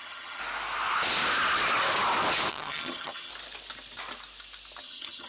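Car crash: a loud rush of noise swells and peaks about one and a half seconds in, then fades into scattered short clicks and rattles, like debris settling after the collision.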